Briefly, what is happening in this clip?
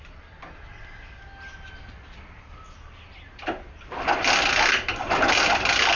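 Hero Honda Splendor Plus single-cylinder four-stroke being kicked over with its spark plug out, as a spark test for a no-start.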